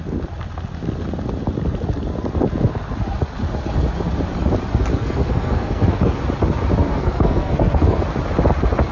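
Wind buffeting the microphone from a moving vehicle, a dense irregular low rumble with gusts, growing gradually louder.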